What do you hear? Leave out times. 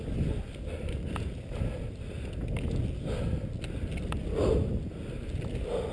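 Cross-country skis gliding over a snowy trail: a steady low rush.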